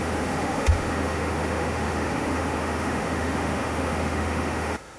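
Steady low machine hum with faint hiss, broken by a single sharp thump about half a second in. It cuts to near silence shortly before the end.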